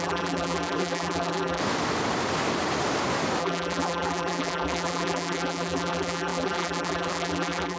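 Kern River in flood: a steady, loud rush of fast-flowing floodwater that cuts off suddenly near the end.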